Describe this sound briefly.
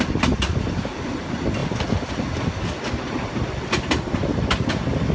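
Narrow-gauge train running along the track, heard from an open passenger car: a steady rolling rumble of wheels on rail, with scattered sharp clicks.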